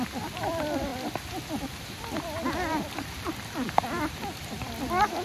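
Puppies whimpering: many short, high whines that rise and fall and overlap one another.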